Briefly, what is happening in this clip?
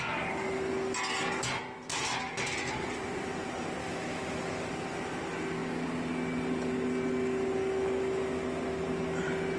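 Mazak Quick Turn Nexus 200 CNC lathe under power, its pumps and cabinet fans giving off a steady hum with a few held tones.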